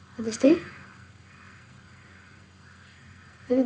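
Mostly a pause in a woman's narration: one short spoken syllable about half a second in, then faint steady room hum until she speaks again at the very end.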